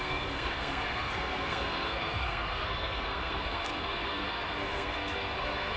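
Antonov An-225 Mriya's six turbofan engines at takeoff power as the aircraft lifts off and climbs: a steady, unbroken jet noise with a thin high whine.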